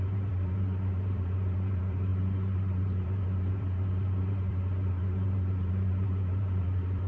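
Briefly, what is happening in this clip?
Steady low hum of room background noise, unchanging throughout.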